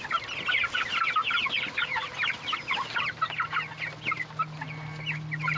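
A flock of young Cornish Cross broiler chicks peeping, many short falling cheeps overlapping, as they go after fresh feed. About halfway through a steady low hum joins in under the peeping.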